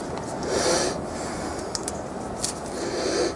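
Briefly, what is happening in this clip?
A small knife paring the skin off a prickly pear cactus pad, giving a few faint sharp clicks.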